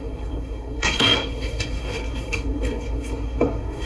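Kitchenware knocking: two sharp clinks in quick succession about a second in, a softer one near the end, with a few faint ticks between.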